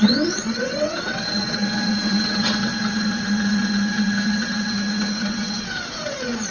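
Stepper motor and lead screw of a Sainsmart 3018 PROVer desktop CNC driving the X-axis carriage on a 100 mm jog. A faint whine rises in pitch as the axis speeds up, holds steady for about four seconds, then falls as it slows and stops.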